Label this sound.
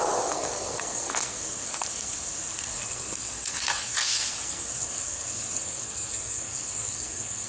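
gunshot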